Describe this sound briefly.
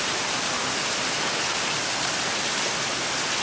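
Steady rushing hiss of falling water from a waterfall, even and unbroken.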